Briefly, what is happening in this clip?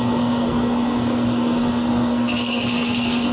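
A steady low hum under outdoor background noise.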